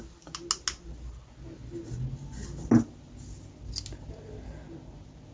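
Soft small clicks and taps from handling a nail tip and a chrome-powder applicator brush, with one sharp, louder tap about two and a half seconds in.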